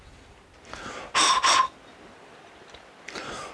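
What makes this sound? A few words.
blowing into tube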